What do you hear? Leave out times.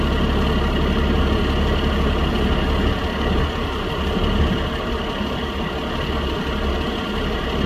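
Forage harvester chopping corn silage: a heavy diesel engine and its machinery running at a constant working speed, giving a steady drone with a continuous whine over a low rumble.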